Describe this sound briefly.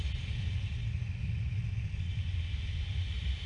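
Wind from a tandem paraglider's flight buffeting the action camera's microphone: a loud, steady low rumble with a hissing higher band.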